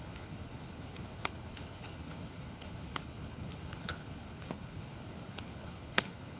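Wood campfire crackling: scattered sharp pops and ticks at uneven intervals, the loudest a little after six seconds in.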